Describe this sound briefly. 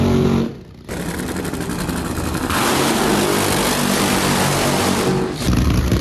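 Nitro Funny Car engines, supercharged Hemi V8s burning nitromethane, revving and running loudly at the starting line.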